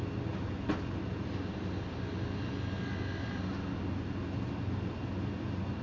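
Pellet grill's combustion fan running with a steady hum during start-up, with a single sharp click about half a second in.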